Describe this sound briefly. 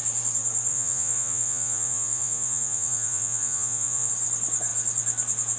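A cricket trilling without a break, a high-pitched fast even pulsing.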